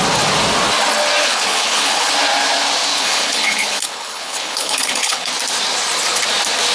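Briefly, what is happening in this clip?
Small steel parts and hand tools clinking and tapping against each other and the pedal box as a cable linkage is fitted.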